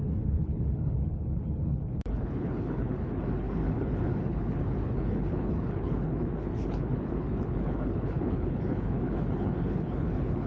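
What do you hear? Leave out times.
Airliner cabin noise: the loud, steady drone of the jet engines and rushing air inside the passenger cabin.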